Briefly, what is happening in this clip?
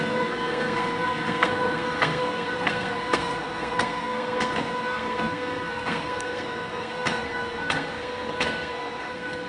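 British Rail Class 92 electric locomotive running light past at low speed, its traction equipment giving a steady whine of several tones over a rumble that grows louder as it comes alongside.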